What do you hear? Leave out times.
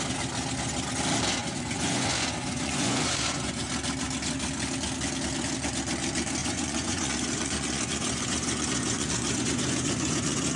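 1964 Ford Galaxie's FE big-block V8 running at idle, revved briefly a few times.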